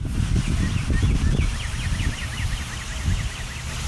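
A small bird singing a quick run of high chirps, about eight a second, over the low rumble of wind on the microphone.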